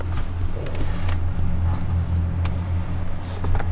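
Low, steady rumble of a car engine in an underground parking garage, heard from inside a parked car, with a few faint clicks.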